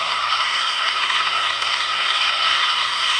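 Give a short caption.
Bench grinder wheel grinding a chip breaker into a lathe tool bit.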